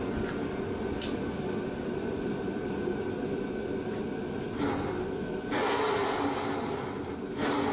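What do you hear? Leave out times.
A 6000 W 72 V electric mini bike motor is run up under throttle, spinning the raised rear wheel.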